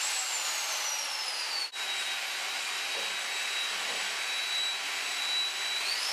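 Corded electric drill running at speed in a bowl of egg and milk, beating them. Its high whine rises quickly as it spins up, then drops and holds steady, with a momentary break about one and a half seconds in, and climbs again near the end.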